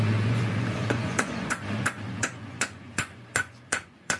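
Hammer striking metal in quick, even taps, nearly three a second, beginning about a second in. Under it a steady low drone fades away toward the end.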